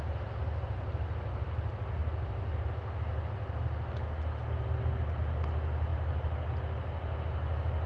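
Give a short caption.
Diesel-hydraulic locomotive's engine rumbling steadily as it approaches, slowly growing louder.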